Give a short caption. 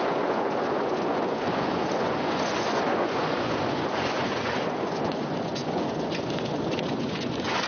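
Bicycle tyres rolling fast downhill over a gravel path, a continuous crunching, rattling noise from the tyres and the shaking bike.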